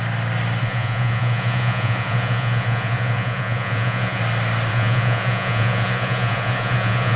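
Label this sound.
tractor engine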